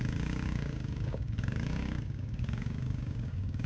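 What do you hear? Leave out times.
ATV engine running under load on a trail, its pitch rising and falling again and again as the throttle is worked.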